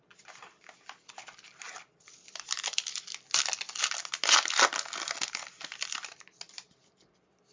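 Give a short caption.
A trading-card pack wrapper being torn open and crinkled, with cards handled in between.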